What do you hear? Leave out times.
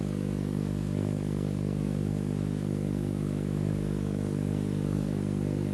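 Steady low drone of a helicopter's engine and rotor, heard from the aircraft, unchanging in pitch and level, with a faint regular pulsing underneath.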